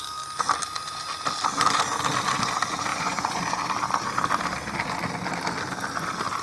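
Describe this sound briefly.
Battery-powered toy fire engine running along its plastic track, its small geared motor whirring steadily with a fine, rapid clicking.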